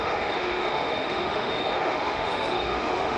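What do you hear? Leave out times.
Boeing B-52 Stratofortress's eight jet engines roaring as the bomber flies low past and overhead. A high whine rides on the roar, holds steady.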